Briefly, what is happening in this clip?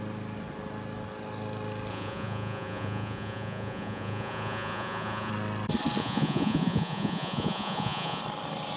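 4 HP air-propeller motor of an inflatable boat running with a steady drone.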